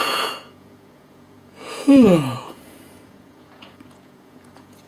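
A man yawning: a long breathy intake near the start, then a louder voiced exhale about two seconds in whose pitch slides steadily down.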